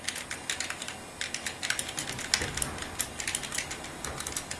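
Typing on a computer keyboard: quick runs of key clicks with short pauses, stopping shortly before the end.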